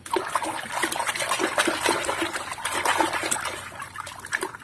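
A hand swishing and scrubbing a small toy in a basin of foamy soapy water: irregular sloshing and splashing. It starts about a quarter second in and thins out near the end.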